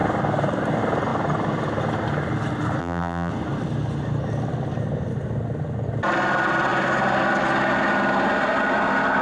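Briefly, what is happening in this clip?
Several dirt bike engines running and revving, their pitch rising and falling unevenly as the bikes work up a rocky hill climb.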